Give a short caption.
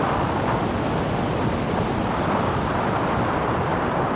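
Open-cockpit Clubman racing car at speed.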